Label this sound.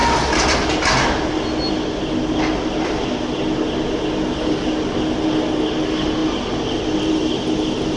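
industrial machinery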